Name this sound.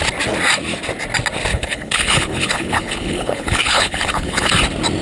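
camera handling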